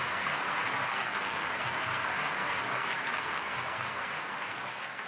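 Concert audience applauding steadily, slowly fading out.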